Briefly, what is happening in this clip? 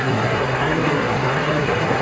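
A few light metal clicks of feeler gauge blades against a steel straight edge laid on a rotary engine's iron plate.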